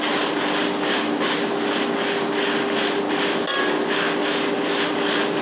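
Whole dried red chillies and coriander seeds being stirred and tossed in a dry aluminium kadai with a metal slotted spoon while they dry-roast. It makes a rhythmic dry scraping and rustling, with one sharp clink of the spoon against the pan about three and a half seconds in, over a low steady hum.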